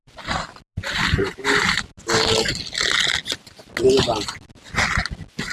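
Dry twigs and dry bamboo leaf litter crunching and snapping in a series of irregular crackles as kindling is gathered and broken by hand, with faint low voices.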